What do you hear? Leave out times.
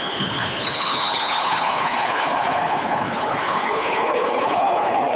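Echoing sports hall during a volleyball rally.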